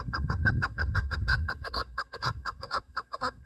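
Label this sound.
chukar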